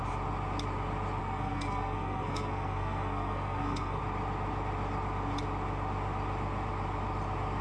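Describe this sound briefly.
Oliver tractor engine running steadily after a start-up.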